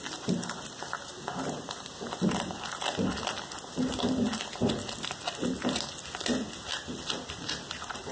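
A black tabby cat chewing a whole raw rat: wet mouth sounds and many sharp clicks of teeth on flesh and bone, coming thickest in the middle.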